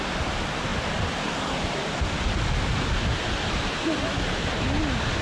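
Steady rushing hiss of wind outdoors, with gusts buffeting the microphone.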